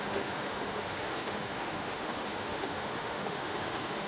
Soundscapes > Urban
A evening recording from a semi-open window perspective.
ambience, cars, field-recording, gentle-wind, rain, resedential